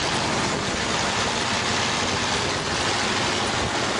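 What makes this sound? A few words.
car horn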